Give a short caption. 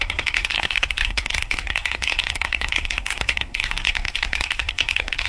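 Fast, continuous typing on a PE-foam-modded, O-ring-mounted aluminum KBDfans mechanical keyboard.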